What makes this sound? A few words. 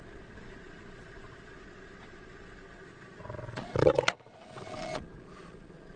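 car engine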